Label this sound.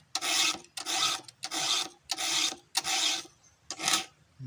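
chain file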